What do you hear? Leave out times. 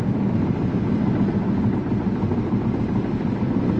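Jeep Grand Cherokee SRT's 6.4-litre V8 with an aftermarket muffler exhaust, cruising with tyre and road noise, heard from inside the cabin.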